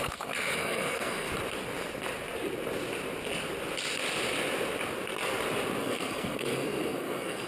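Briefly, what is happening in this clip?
Ice hockey play close by: skate blades scraping and carving the ice, with several sharp clacks of sticks and puck.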